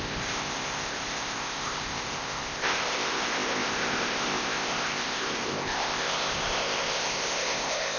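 Steady rush of running water from a rock waterfall water feature, a hiss without rhythm that steps up louder twice.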